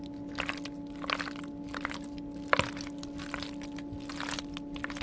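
Steel ladle stirring fusilli in a pot of boiling water: irregular clicks and scrapes of metal against the aluminium pot, the sharpest about halfway through, over a steady low hum.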